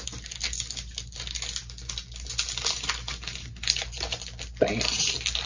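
Foil booster-pack wrappers crinkling and trading cards being handled, with irregular rustles and a bit of tearing.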